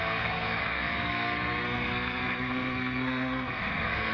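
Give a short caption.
Ford Fiesta RS WRC rally car's 1.6-litre turbocharged four-cylinder engine driven hard.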